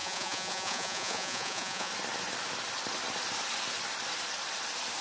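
Wet mashed tomatoes sizzling and crackling in hot mustard oil in a steel pan while being stirred with a wooden spatula: a dense, steady hiss.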